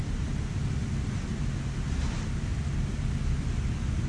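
Steady low rumble with no distinct events, a constant background noise on the recording.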